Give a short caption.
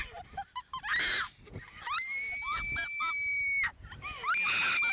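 Two young women screaming on a Slingshot reverse-bungee ride.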